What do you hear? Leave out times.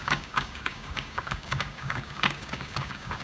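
Soapy hands rubbing wet merino-silk wool felt against a textured plastic mat.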